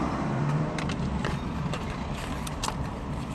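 A USB charging cable and a white cardboard smartwatch box are handled, with a few sharp clicks and light paper rustles, loudest about a second and a half and three seconds in, over a steady low rumble.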